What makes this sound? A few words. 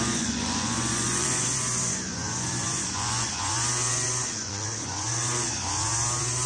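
string trimmer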